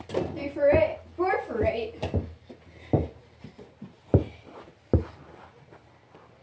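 A brief, indistinct voice, then a few separate sharp thuds: a basketball being shot at a plastic toy basketball hoop and dropping onto carpet.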